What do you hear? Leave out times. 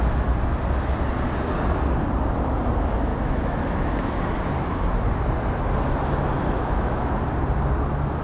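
Steady city road traffic noise.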